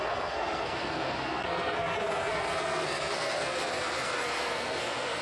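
A pack of NASCAR Xfinity Series stock cars racing past at speed, their V8 engines blending into one loud, dense roar. It swells about two seconds in, and its pitch sags a little as the field goes by.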